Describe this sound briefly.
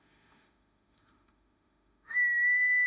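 A person whistling one steady, high note into a Cobra 29 NW Classic CB radio's hand microphone while transmitting, to check the AM modulation level.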